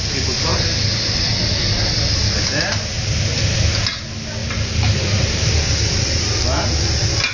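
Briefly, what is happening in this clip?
Seafood sizzling on a hot cooking surface, a steady frying hiss, with a few taps and scrapes of metal utensils.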